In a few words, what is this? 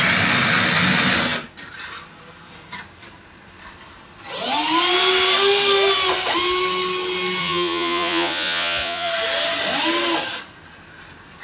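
servo motor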